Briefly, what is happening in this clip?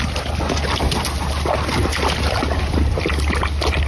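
Akbash dogs wading and drinking in a shallow stream.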